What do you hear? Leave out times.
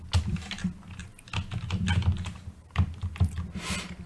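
Computer keyboard typing: irregular key clicks as a word is typed and a typo corrected.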